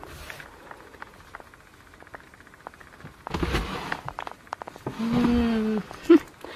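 Rummaging through a bookcase: light rustling and clicks of books and papers being moved, with a louder bump about three seconds in. A short, steady low hum follows around five seconds in.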